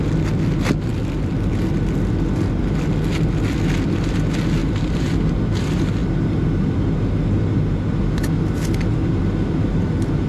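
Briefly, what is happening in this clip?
Steady in-flight cabin noise of a Boeing 757 heard beside a window near the wing engine: a deep rumble of the jet engines and airflow with a faint steady whine.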